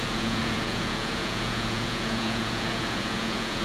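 R160 subway train standing in the station with its air-conditioning and onboard equipment running: a steady loud rush with a low hum that drops out for a moment and comes back about two seconds in.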